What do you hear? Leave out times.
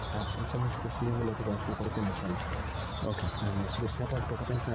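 Insects trilling steadily at a high pitch.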